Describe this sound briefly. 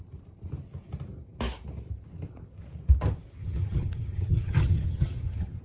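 Hard plastic Elizabethan collar on a cat knocking and bumping against objects and the floor as the cat moves about.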